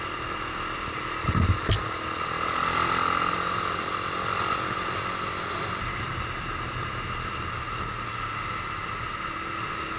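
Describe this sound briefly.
Sport motorcycle engine running as it is ridden through traffic.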